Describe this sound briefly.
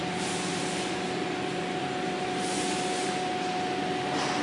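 Ricardo TAD100GE diesel engine of a 100 kW generator set running at a steady speed.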